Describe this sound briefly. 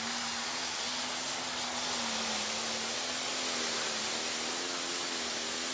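Light pro stock pulling tractor, an International with a diesel engine, running flat out under full load as it drags a weight sled. The engine note holds high and steady, wavering slightly, over a heavy rushing exhaust noise.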